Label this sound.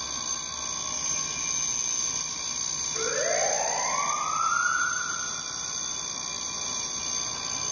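fire truck siren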